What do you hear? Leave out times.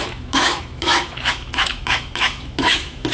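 Close-miked chewing of a mouthful of Korean bibim-men cold noodles, with wet mouth clicks.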